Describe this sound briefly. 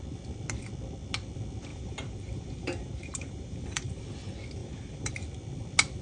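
Metal spoon clinking against a ceramic bowl while cornstarch slurry is stirred.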